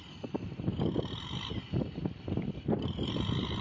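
Kubota M6040SU tractor's diesel engine running as the tractor works its way across the field.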